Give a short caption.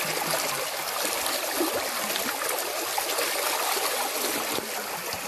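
Muddy water rushing through a narrow channel into a bamboo-and-net fish trap, with splashing as hands work the net in the current.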